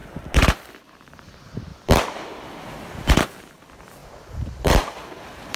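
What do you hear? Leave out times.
Galactic Jack 17-shot consumer firework cake firing: a long series of sharp reports as shells launch and burst, irregularly spaced, often in close pairs.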